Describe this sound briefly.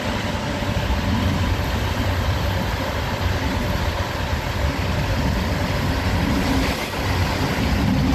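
Jet engine noise from a United Boeing 737-700 (737-724) on approach, its CFM56 turbofans drawing nearer.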